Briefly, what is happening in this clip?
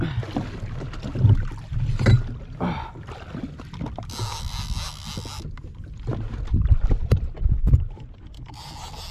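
Water sloshing and splashing against the hull of a jet ski, with scattered knocks and clicks and stretches of hissing spray.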